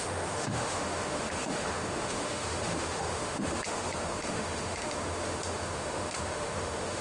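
Dishes being handled at a kitchen sink: a scatter of faint clinks and taps at irregular intervals over a steady hiss.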